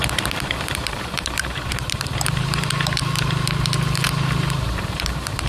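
Raindrops tapping irregularly on the microphone during a motorcycle ride, over a low engine hum that is strongest from about two and a half to four and a half seconds in.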